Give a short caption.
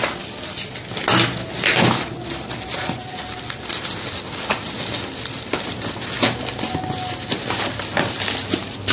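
Plastic bubble wrap crinkling and rustling as hands pull it off a cardboard box, with irregular sharp crackles scattered throughout.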